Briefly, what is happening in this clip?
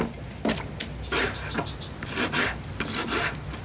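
A Chinese cleaver slicing raw lamb on a wooden cutting board, the blade knocking on the board in irregular taps, with some scraping of the meat and board in between.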